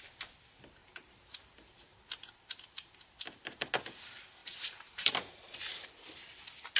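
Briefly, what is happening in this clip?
Playing cards and a hot glue gun being handled on a workbench while cards are fitted under a board.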